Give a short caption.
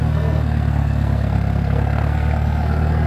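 Off-road vehicle's engine idling steadily.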